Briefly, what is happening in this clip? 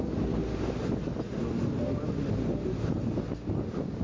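Wind buffeting the microphone on the deck of a moving tour boat, over the steady rush of the boat through the water.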